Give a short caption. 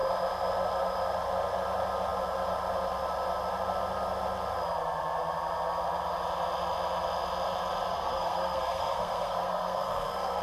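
Steady whir of a multirotor drone's electric motors and propellers, heard from its own onboard camera.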